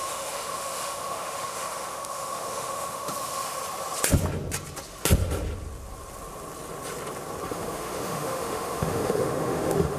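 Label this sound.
lighter explosion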